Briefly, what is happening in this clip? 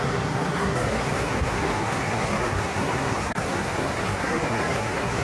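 Shallow river running over stones: a steady rush of flowing water.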